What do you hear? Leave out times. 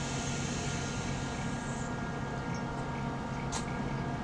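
A hookah hose being drawn on.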